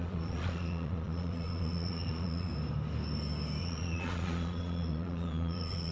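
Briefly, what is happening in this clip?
Freight train wagons rolling past with a steady low rumble of wheels on rail.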